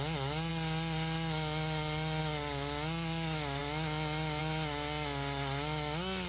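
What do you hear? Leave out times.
Two-stroke chainsaw running at full throttle and cutting wood, its engine note sagging and recovering again and again as the chain loads in the cut.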